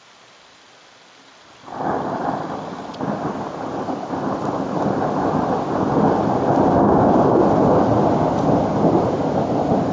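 Thunder from a lightning strike: after near silence, a deep rumble starts suddenly about one and a half seconds in, builds to its loudest around the middle, and slowly fades toward the end.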